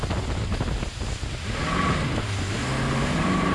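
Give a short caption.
Bass boat running at speed across open water: the outboard motor's drone under heavy wind buffeting on the microphone and the rush of spray off the hull.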